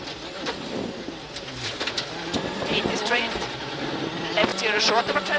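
Ford Fiesta RS WRC rally car's turbocharged 1.6-litre four-cylinder engine running hard at speed on a gravel stage, heard from the onboard camera inside the cockpit.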